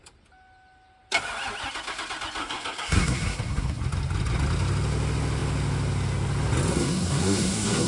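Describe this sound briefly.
Ford V8 engine cranked by its starter on a jump-pack boost, the battery being dead.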